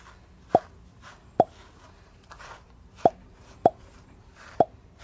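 Soft brushing strokes through a white Pomeranian's shedding coat, with five short, sharp pops over them that each drop quickly in pitch; the pops are the loudest sounds.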